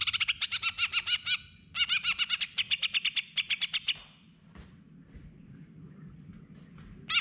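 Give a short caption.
Greater green leafbird (cucak hijau) singing in full, rapid 'nembak' volleys.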